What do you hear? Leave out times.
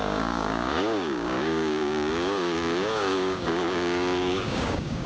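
Yamaha dirt bike engine under hard riding, its pitch climbing and dropping again and again as the rider opens and closes the throttle and shifts gears.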